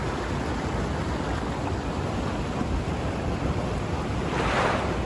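Fast mountain creek rushing and cascading over boulders, a steady rush of water with a brief louder swell near the end.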